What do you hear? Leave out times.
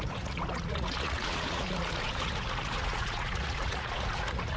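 A crowd of carp and tilapia splashing and churning at the water's surface as they feed on thrown pellets.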